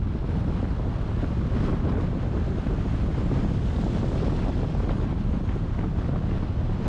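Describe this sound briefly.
Wind buffeting the microphone of a camera on a moving car, a steady low rumble with road noise mixed in.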